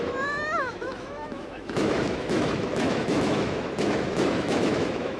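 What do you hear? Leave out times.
Aerial fireworks bursting in quick succession.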